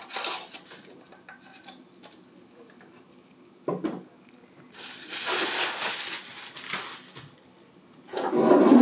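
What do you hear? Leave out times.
Foam packing blocks rubbing and squeaking against a clear acrylic display case as they are pulled out.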